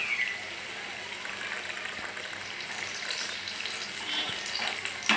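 Gram-flour-battered potato slices sizzling steadily as they deep-fry in hot oil, while a wire-mesh skimmer turns them in the pan, with a sharp knock of the skimmer near the end.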